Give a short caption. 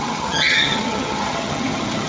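A bird calling.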